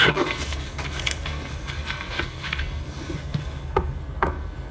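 Sheet of paper rustling briefly as it is handled, then two light clicks near the end, over a steady low hum of room tone.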